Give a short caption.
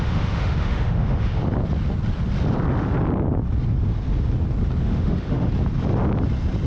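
Wind buffeting an action camera's microphone during a fast ski descent.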